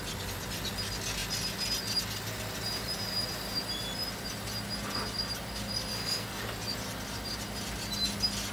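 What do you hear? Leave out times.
Kobelco crawler excavator's diesel engine running steadily as it works its hydraulic arm and bucket.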